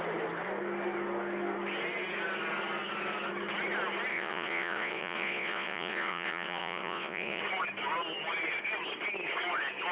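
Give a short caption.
CB radio receiving distant stations on channel 28: several garbled voices talk over one another through the set's speaker. Steady low heterodyne whistles run under them and shift pitch a few times.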